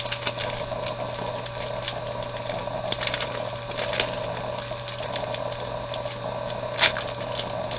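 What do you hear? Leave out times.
Foil Pokémon booster pack crinkling and crackling as it is torn open.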